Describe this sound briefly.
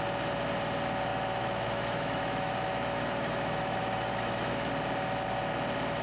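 Vacuum excavator running steadily: the drone of the machine's engine and blower drawing air through the large suction hose and digging tube, with a steady whine on top.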